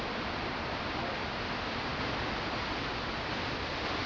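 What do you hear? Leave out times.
Steady roar of giant surf breaking at Jaws, heavy whitewater running without a break.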